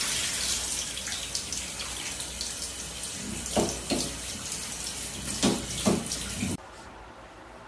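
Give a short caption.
Water spraying from a hand-held shower head onto a dog's wet fur: a steady hiss with a few short knocks and bumps along the way.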